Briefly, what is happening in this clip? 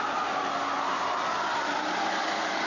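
Several fire brigade vehicle sirens wailing together, their slow rising and falling tones overlapping, as the vehicles drive past with engines running underneath.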